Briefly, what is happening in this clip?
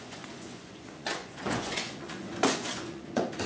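Kitchen freezer being opened and a chocolate candy mold set inside: a series of clunks and knocks.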